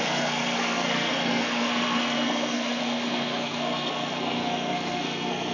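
Wood-Mizer portable bandsaw sawmill running steadily, its engine holding an even speed with no change in pitch.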